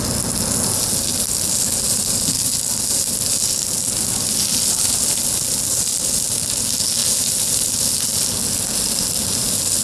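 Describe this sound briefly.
Food sizzling on a hot cast-iron cauldron-lid griddle.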